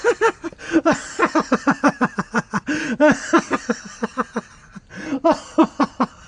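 Laughter: quick runs of short, pitched 'ha' sounds, about five or six a second, in three bouts with brief pauses between them.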